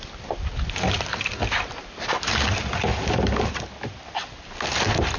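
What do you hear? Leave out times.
Black bear working a plastic bait barrel against logs: irregular knocking and scraping.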